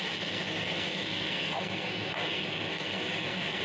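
Bottle-gourd peel and potato strips sizzling in oil in a kadai while a spatula stirs and scrapes them. The spatula clicks against the pan twice a little past halfway.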